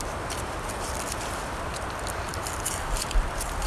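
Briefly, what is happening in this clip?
Knife whittling a short stick of wood by hand, giving light irregular scrapes and ticks.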